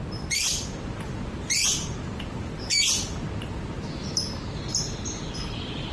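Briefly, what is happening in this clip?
Lovebird calling.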